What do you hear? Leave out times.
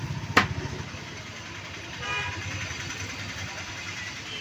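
A broad curved butcher's cleaver chopping boneless meat on a wooden block.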